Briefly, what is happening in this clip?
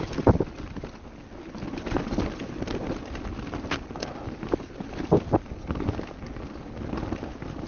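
Wind buffeting the microphone over the rolling tyre noise of an electric mountain bike on a rocky, rooty forest trail, with sharp knocks and clatters as the bike hits bumps.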